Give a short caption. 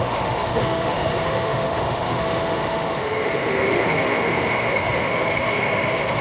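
Milling machine spindle running with a twist drill cutting into a metal block.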